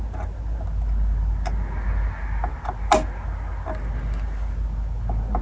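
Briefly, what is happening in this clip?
Metal tweezers and a soldering-iron tip ticking against a surface-mount resistor on a circuit board as it is pried loose.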